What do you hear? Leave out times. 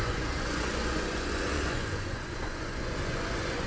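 Motorcycle engine running steadily as the bike is ridden at low speed, heard from the rider's own machine as a steady low rumble.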